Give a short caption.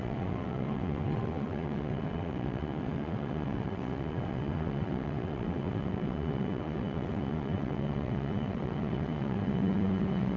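E7 series Shinkansen train pulling out and gathering speed.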